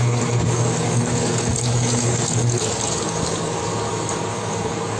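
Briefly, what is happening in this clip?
Scrambled eggs and tomatoes frying in a stainless steel pan, a steady hiss, while a metal spatula scrapes and taps against the pan about a dozen times.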